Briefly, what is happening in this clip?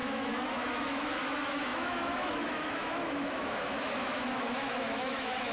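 Two midget race cars' engines running hard around a dirt oval, the pitch rising and falling continuously as they throttle through the turns and down the straights.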